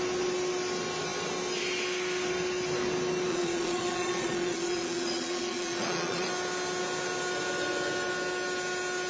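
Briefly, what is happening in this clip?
Aluminium-profile CNC drilling and milling machine running.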